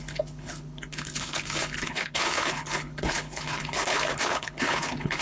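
Clear plastic kit bag crinkling and rustling as the grey plastic parts sprue inside it is handled. There are a few scattered crackles at first, then a dense run of them from about a second in.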